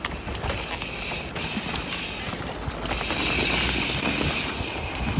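Mountain bike rolling past close on a dirt trail: tyres on dirt and the clicking rear freewheel, rising to a loud hiss as it goes by about two-thirds of the way through.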